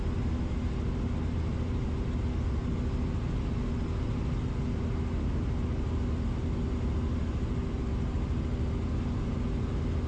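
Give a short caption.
Helicopter cabin noise in cruising flight: the engine and rotor make a loud, steady drone with a deep rumble and a constant hum, unchanging throughout.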